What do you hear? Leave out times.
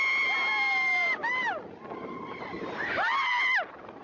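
Roller-coaster riders screaming on a mine-train coaster.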